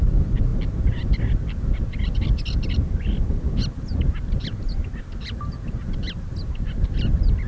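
Male woodchat shrike singing: a fast, varied string of short high notes, some of them slurred, over a steady low rumble.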